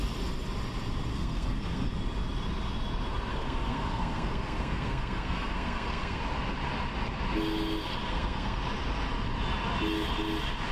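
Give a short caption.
Steady road and tyre noise of a car driving through a road tunnel.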